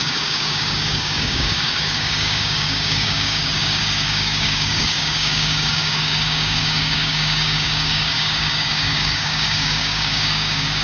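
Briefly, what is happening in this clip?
1987 Huskee garden tractor's engine running at a steady speed as the tractor drives across the lawn.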